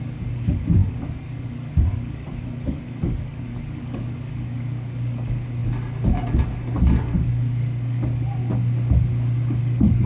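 A steady low hum with scattered small knocks and clicks over it, more of them in the second half.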